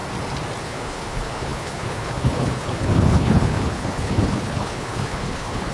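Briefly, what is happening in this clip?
Heavy rain falling with a steady hiss, and thunder rumbling low several times.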